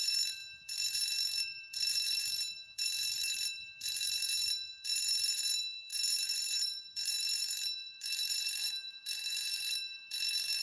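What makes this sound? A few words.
level crossing bell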